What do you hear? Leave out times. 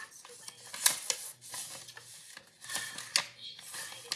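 A sheet of paper being folded by hand on a hard countertop: rustling and sliding, with scattered sharp taps and crackles as the creases are pressed flat.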